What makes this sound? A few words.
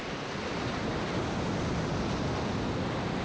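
surf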